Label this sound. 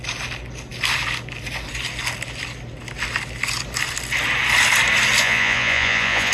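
footsteps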